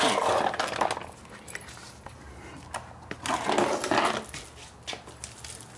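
2013 Mazda3's plastic engine undercover being pulled out and set down on a concrete floor: two scraping, rattling bursts of plastic about a second each, one at the start and one near the middle, with a few sharp clicks between.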